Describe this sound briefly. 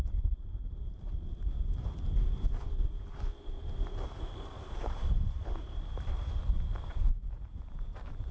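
Footsteps through dry grass and gravel, an uneven run of crunches and rustles, over a low rumble of wind buffeting the microphone. A steady high, thin tone sits behind.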